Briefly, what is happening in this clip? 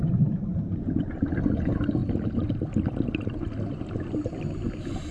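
Scuba regulator breathing heard underwater: surges of bubbling exhaled air alternating with the hiss of inhalations, over several slow breaths.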